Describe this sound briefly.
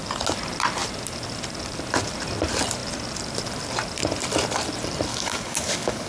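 Slime mixed with shaving cream being squished and stretched by hand in a glass bowl: faint, scattered sticky clicks and pops.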